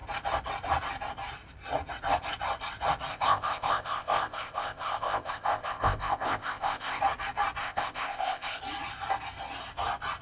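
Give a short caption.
Fingertips rubbing dried masking fluid off cold-pressed watercolor paper: a fast, continuous back-and-forth scrubbing.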